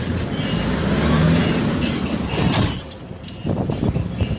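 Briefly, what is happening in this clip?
Minibus taxi driving along, heard from inside the cabin.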